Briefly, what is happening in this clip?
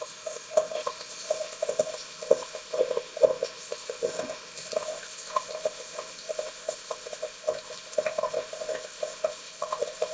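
Straight razor, a Greaves wedge, scraping through lathered stubble in short strokes: a steady run of small crackles as the whiskers are cut.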